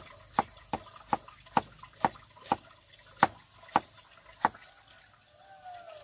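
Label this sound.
taps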